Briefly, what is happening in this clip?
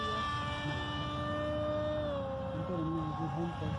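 Electric RC plane in flight: a 2200 kV brushless motor spinning a 5x5 propeller makes a steady whine of several pitches.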